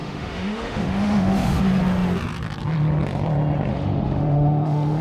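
Rally car passing at speed on a gravel stage: the engine note rises, then drops to a lower steady pitch about halfway through, under a loud rush of tyre and gravel noise that swells in the middle and fades near the end.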